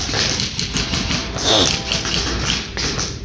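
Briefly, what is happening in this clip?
Airsoft guns firing on the field: an irregular run of sharp clicks and pops.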